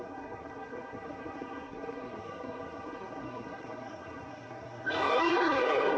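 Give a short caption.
Diesel freight locomotives, MLW RS-18s in the lead, running as the train approaches.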